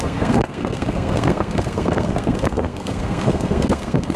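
Heavy wind buffeting on the microphone from travelling at speed, over motorcycle engines running alongside, with frequent irregular knocks throughout.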